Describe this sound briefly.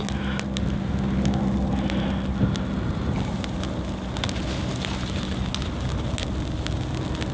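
A dried-bracken tinder bundle with a cramp ball fungus ember inside catching fire and crackling, with scattered sharp pops, while a man blows long breaths into it to bring it to flame.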